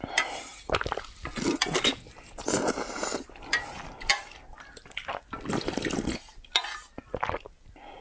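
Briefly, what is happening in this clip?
Close-miked slurping and gulping of hot and sour noodle broth drunk straight from the pot, in a long run of irregular sips and swallows.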